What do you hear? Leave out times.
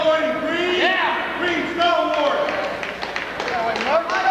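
Several men shouting and calling out over one another, in loud, overlapping bursts, as wrestling coaches and spectators yell encouragement from the sidelines.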